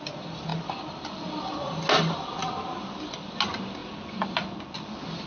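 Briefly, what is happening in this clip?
Paper being handled as a strip is wrapped around a rolled paper tube: a few faint, sharp clicks and taps over near silence.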